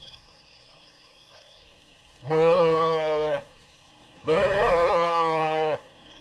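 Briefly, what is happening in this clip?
Sheep bleating again and again.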